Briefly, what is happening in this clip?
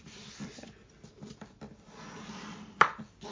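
Bone folder burnishing the creases of folded patterned cardstock paper: soft rubbing strokes along the fold, with a few sharp taps as the folder and paper knock on the table.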